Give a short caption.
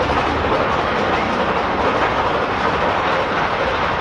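Steady rumble and rattle of the Big Thunder Mountain Railroad mine-train roller coaster's cars running along the track, heard from aboard the train.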